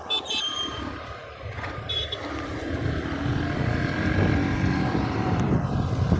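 Road traffic of cars and motorcycles, engines and tyres running, heard from a moving vehicle. Two short high-pitched beeps sound about one second and about two seconds in.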